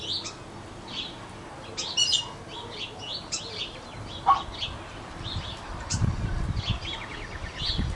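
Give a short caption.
Crimson rosellas calling: many short high chirps and whistles.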